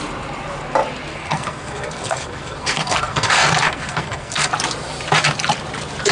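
A wooden stick stirring thick clay dye slurry in a clay dye pit: irregular wet slaps, sloshes and knocks.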